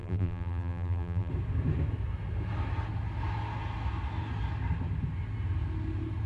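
Train running along the line, heard from on board: a steady low rumble of engine and wheels on rail, with a louder rushing noise swelling about three seconds in.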